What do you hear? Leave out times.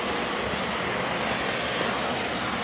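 Dyson Ball upright vacuum cleaner running steadily while vacuuming.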